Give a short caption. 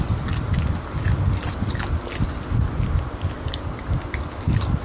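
A small dog eating pieces of bacon sandwich close to the microphone, with repeated bites, chewing and jaw clicks throughout and a low rumble underneath.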